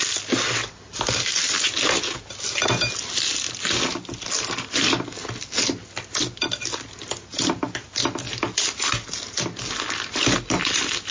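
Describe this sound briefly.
Hands squeezing and pressing slime, giving a dense run of sticky pops and crackling clicks.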